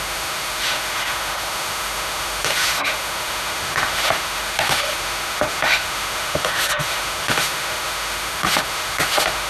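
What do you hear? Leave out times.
Stir-fry of prawns, chicken, vegetables and noodles sizzling in a frying pan.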